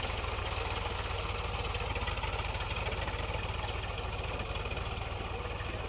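Powertrac Euro 45 tractor's diesel engine running steadily with an even pulse, hauling a rotary puddler and leveler through wet paddy mud.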